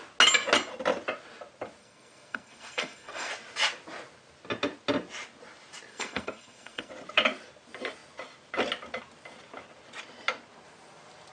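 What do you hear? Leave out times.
Metal hand tools clanking and clinking on a workbench as a large pipe wrench is picked up and fitted onto a Stihl cutoff saw.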